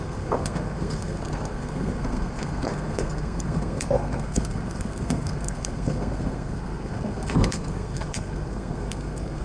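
Split firewood burning in a metal fire pit and crackling, with irregular sharp pops about a second apart. The loudest pops come in a short cluster just after seven seconds in.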